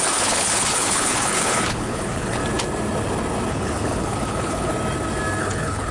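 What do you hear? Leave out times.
Helicopter running on the ground with its rotor turning: a loud, steady rush of turbine and rotor noise.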